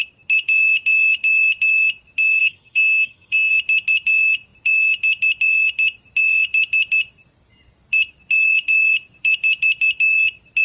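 Homemade automatic Morse code beacon keyer beeping out its message in Morse code: a single high steady tone keyed into dots and dashes for about twelve seconds, with a short break near the middle. This is one pass of a beacon message that the keyer sends three times in a row.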